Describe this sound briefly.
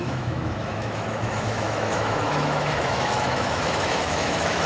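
Street trams running on street track, their wheels rumbling on the rails and motors humming as they come closer.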